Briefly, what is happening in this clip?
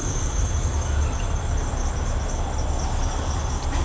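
Crickets trilling steadily in a high pitch, over a steady low rumble.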